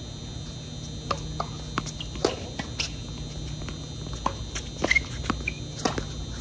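Tennis rally on a hard court: sharp pops of rackets striking the ball, the two loudest about three and a half seconds apart, with fainter ball bounces and footsteps between. A steady low hum runs underneath.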